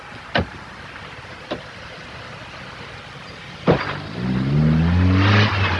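A few sharp knocks, the last and loudest about three and a half seconds in, then a car engine revving up as the car drives off, its pitch rising a little.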